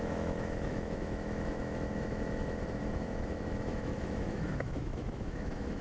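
Yamaha Drag Star 650's 649 cc V-twin engine running steadily as the motorcycle rides along the road. About four and a half seconds in, the engine note falls and its steady tone breaks up.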